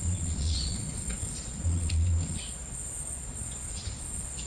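Insects droning steadily at a high pitch, with a low rumble of the camera being handled near the start and about two seconds in.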